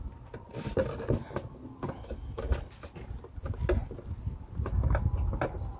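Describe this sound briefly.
Replacement batteries being pushed and worked by hand into a hard plastic battery case: scattered knocks, clicks and scrapes of battery against plastic, over a low rumble.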